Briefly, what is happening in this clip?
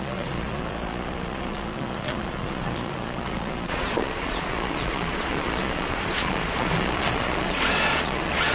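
Cordless drill running in bursts at a motorbike's front wheel hub.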